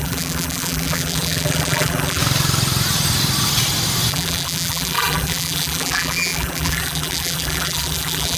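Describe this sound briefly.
Street ambience.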